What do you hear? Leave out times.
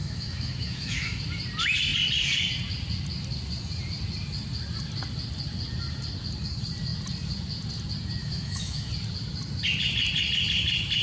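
Birds calling.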